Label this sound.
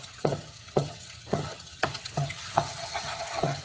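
frying pan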